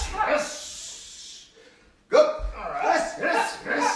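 Loud shouted drill cues, twice, each a short call trailing off into a long hissing "sh", like "rush".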